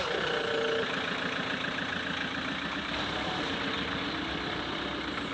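Land Rover Defender 110's engine starting up and then running at a steady level as the vehicle pulls away along a gravel track.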